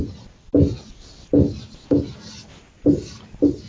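Black dry-erase marker squeaking on a whiteboard as a word is written: a faint run of short strokes, about two a second.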